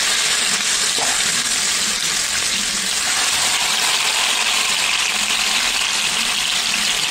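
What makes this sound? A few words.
frying chicken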